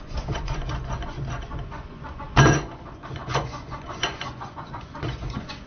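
Kitchen knife slicing a milkfish on a cutting board: a run of short cutting strokes and taps, with one sharp chop about two and a half seconds in.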